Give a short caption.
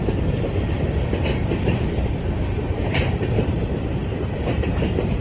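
Freight train of covered hopper cars rolling past on steel wheels.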